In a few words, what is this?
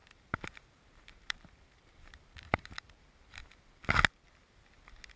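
footsteps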